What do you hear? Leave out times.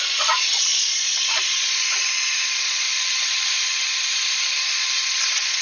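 DeWalt heat gun running steadily: an even fan hiss with a faint steady whine. It is blowing hot air onto a drawer's glued joint to loosen the drawer front.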